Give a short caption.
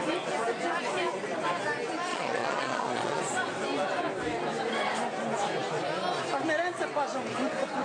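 Crowd chatter: many voices talking over one another at a steady level in a large hall, with no one voice clear enough to follow.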